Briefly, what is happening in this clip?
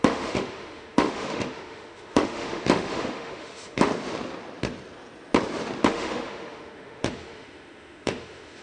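Pyrotrade 'Diana' firework cake firing a continuous volley of shots.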